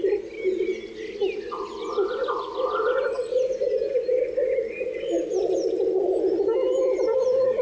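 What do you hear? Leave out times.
A dense chorus of frogs, many rapid low trills overlapping without a break, with several birds chirping and singing over it.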